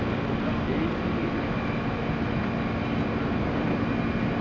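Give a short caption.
Steady, distant jet engine rumble of the Boeing 747 Shuttle Carrier Aircraft flying overhead, with a constant low hum under it.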